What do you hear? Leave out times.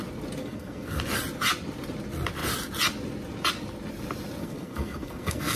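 A knife slicing grape tomatoes on a plate: irregular short taps and scrapes of the blade against the plate as each tomato is cut.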